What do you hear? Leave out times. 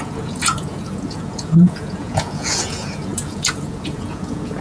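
Close-up chewing of food eaten by hand, with many small scattered mouth and finger clicks.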